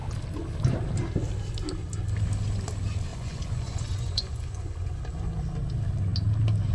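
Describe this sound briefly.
Battered potato chops deep-frying in hot oil in a wok: a steady sizzle with scattered sharp pops and crackles, over a low steady rumble.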